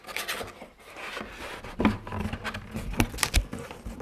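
Corrugated cardboard being folded and handled by hand: flaps creased and tabs pushed into place, with scraping rustles and clicks throughout and a few dull knocks, the loudest about two seconds in and around three and a half seconds.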